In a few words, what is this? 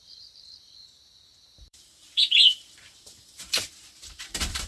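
knocks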